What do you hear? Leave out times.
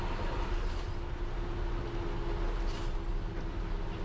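MaxxForce DT inline-six diesel engine of an IC CE school bus running steadily under way, heard from inside the cab.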